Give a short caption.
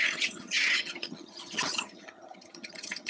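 Paper rustling as the thick pages of a photobook are turned and smoothed flat by hand.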